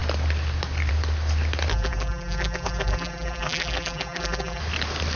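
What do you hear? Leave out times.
A group of cats crunching dry kibble: a steady patter of small sharp crunches and clicks, over a steady low hum.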